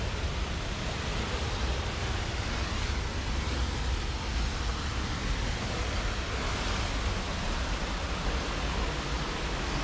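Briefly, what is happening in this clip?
Okere Falls waterfall and rapids rushing steadily, an even, unbroken water noise with a strong low rumble.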